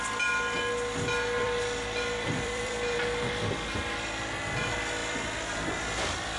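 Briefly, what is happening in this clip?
Frisco 1630, a 2-10-0 steam locomotive, pulling away slowly: a loud hiss of steam from the open cylinder cocks.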